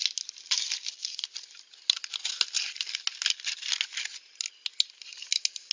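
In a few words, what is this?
packaging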